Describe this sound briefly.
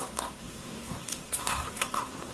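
A kitten playing with toys: irregular rustles, light clicks and soft knocks as it bats and pounces at the paper toy on a string and the plastic track toy, in scattered bursts with short pauses between.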